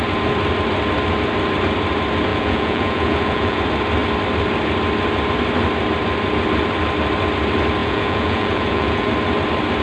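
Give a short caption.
Diesel engine of a standing passenger train idling steadily: a constant low hum with a thin, steady higher whine over it.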